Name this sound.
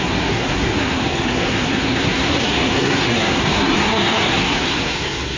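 ocean surf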